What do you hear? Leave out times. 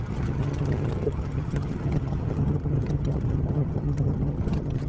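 Wind buffeting the microphone over the rumble of an e-scooter's wheels rolling on a rough dirt track.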